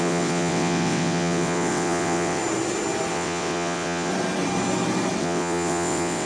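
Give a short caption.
Shark HZ600C Ultralight Pet Pro corded stick vacuum running, a steady motor rush with a high whine.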